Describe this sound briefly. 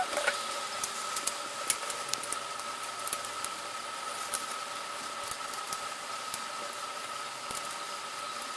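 Small plastic LEGO bricks being handled and snapped together, with scattered sharp clicks.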